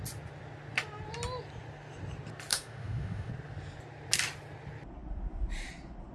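Carrom striker flicked across the board, clacking against the coins and the board's frame: a handful of sharp, separate clicks, the loudest near the middle.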